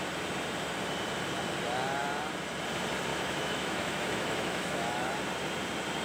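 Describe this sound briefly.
Steady engine drone: a constant low hum under a loud, even hiss, with no change in speed or level.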